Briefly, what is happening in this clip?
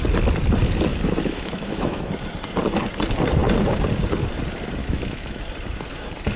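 Mountain bike riding down rough trail: steady rumble and rattle of tyres and frame over dirt and rocks, broken by louder jolts from bumps.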